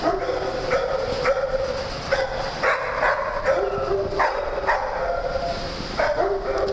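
Several small dogs barking in short, sharp yips, again and again, over a continuous high whine.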